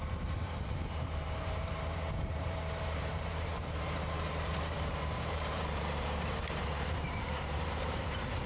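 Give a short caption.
New Holland T7060 tractor's six-cylinder diesel engine running steadily while pulling a reversible plough through the field.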